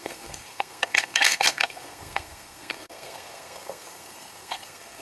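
Close handling noise as the hunter shifts in a leafy hide: a quick cluster of sharp crackles and rustles about half a second in, lasting under a second, then a few faint ticks.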